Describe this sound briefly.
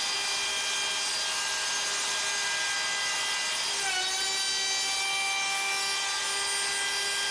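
CNC Shark router's spindle running and its bit routing a pocket in wood.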